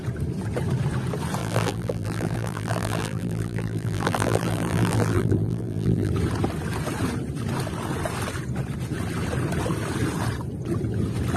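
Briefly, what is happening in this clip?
Lumps of wet mud and gritty dirt squeezed and crumbled by hand into a tub of water.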